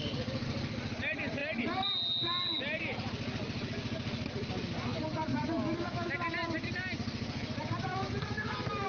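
Crowd of volleyball spectators talking and shouting together, many voices at once. A whistle blows once, about two seconds in, a single steady high blast of under a second, over a steady low hum.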